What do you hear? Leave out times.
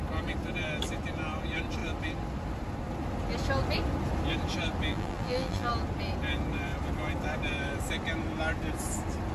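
Steady low rumble of engine and tyre noise inside a motorhome's cab while it drives at motorway speed, with voices talking over it at times.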